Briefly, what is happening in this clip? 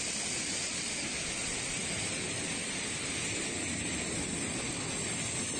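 Baltic Sea surf washing on the beach.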